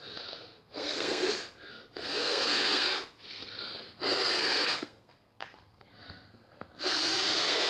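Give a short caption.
Someone blowing hard into the hole of a folded paper ball (origami water-bomb balloon) to inflate it: five strong puffs of breath, with softer breaths in between.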